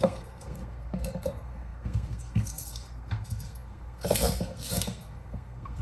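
Scattered light taps and rustles of cut scallion pieces being dropped by hand into a plastic blender cup, a handful at a time, with hands brushing over a wooden cutting board; the busiest bit comes about four to five seconds in.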